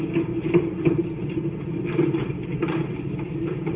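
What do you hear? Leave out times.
Overhead garage door closing on its electric opener: a steady motor hum with scattered clicks and rattles as the door rolls down, muffled as if played through a television speaker.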